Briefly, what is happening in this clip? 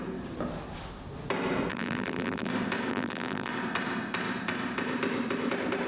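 Hammer blows on a timber brace: a few strikes, a pause.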